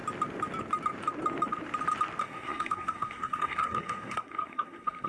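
Sheep bells clinking irregularly at one pitch, several dings a second, over the rumble of bicycle tyres on a gravel road.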